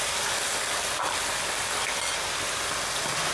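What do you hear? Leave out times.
Cubed potatoes frying in a pan of hot oil, a steady sizzle.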